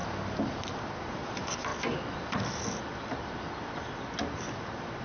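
Several sharp knocks and clunks of tools and wood being handled on a workbench, about five in all, with two close together about one and a half seconds in.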